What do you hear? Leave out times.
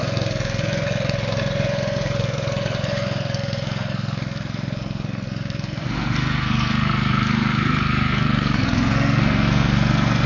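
Two-wheel tiller's single-cylinder petrol engine running steadily while the machine is stuck in soft, waterlogged mud.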